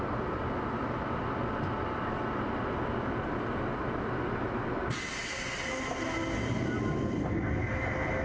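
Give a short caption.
Seibu 2000 series electric train standing at the platform, its onboard equipment giving a steady low hum.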